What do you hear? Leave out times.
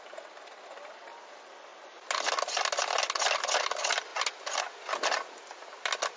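Steel wood chisel paring the corners of a routed recess in white oak, making sharp irregular clicks and taps.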